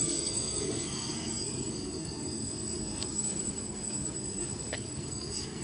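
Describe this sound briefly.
Distant DJI F450 quadcopter's four motors and propellers buzzing in flight over a low rumble.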